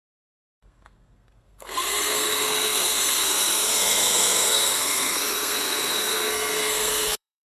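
Kadonio KC-VC96 cordless stick vacuum cleaner switched on: a few faint clicks, then the motor spins up with a brief rising whine and runs steadily with a strong rush of air, stopping abruptly about five and a half seconds later.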